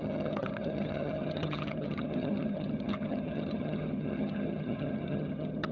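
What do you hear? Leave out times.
A cyclocross bike ridden over dirt and leaf-strewn trail, picked up on an action camera: a steady rumble of tyres and wind on the microphone, with frequent clicks and rattles from the bike over bumps.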